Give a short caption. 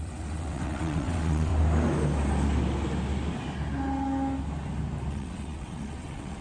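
Express passenger train passing through a station at speed on an electrified line.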